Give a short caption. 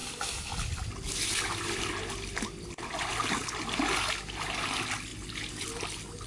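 Shallow water sloshing and splashing as people wade and jab long sticks into waterside brush.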